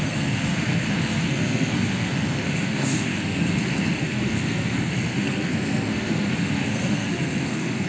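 EG2Tv Ivolga electric train pulling away along the track, a steady low rumble that holds level throughout.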